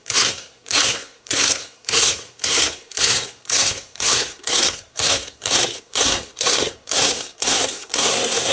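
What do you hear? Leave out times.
Food processor pulsing, its blade chopping frozen raspberries with cold heavy cream and sugar.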